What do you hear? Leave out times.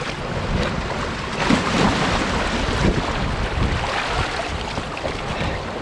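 Fast river water rushing and lapping against a rocky shore, with wind buffeting the microphone. A fish splashes as it thrashes in a landing net at the water's edge.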